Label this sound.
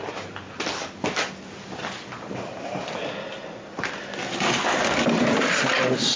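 handling noise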